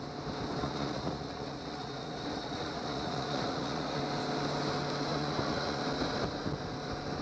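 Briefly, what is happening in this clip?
A 70 hp outboard motor running steadily, pushing the boat at speed, its even hum mixed with the rush of the wake and wind buffeting the microphone.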